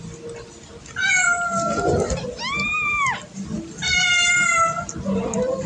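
Newborn Persian kittens mewing: three short, thin, high-pitched mews, the middle one rising and falling in pitch.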